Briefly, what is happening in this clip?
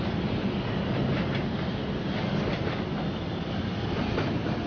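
Kawasaki R110A subway train running on its rails with a dense, steady rumble.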